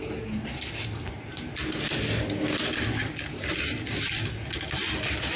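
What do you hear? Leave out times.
Irregular crinkling and rustling, with many short crisp clicks, from hands handling things around a plate of raw fish.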